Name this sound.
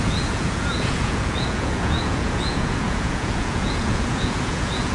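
tennis racket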